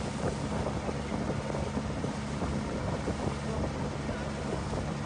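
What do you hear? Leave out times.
Engine of a motorized outrigger boat running at a steady drone while underway, with wind buffeting the microphone.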